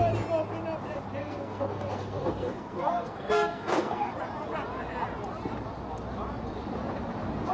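A short, high car-horn toot about halfway through, followed at once by a sharp knock, over the steady chatter of an outdoor crowd.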